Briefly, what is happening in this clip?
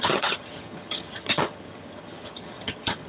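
A tarot deck being shuffled by hand.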